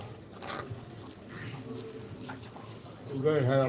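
A man's talk in a brief pause: faint murmured sounds over room noise, then his voice resumes clearly about three seconds in.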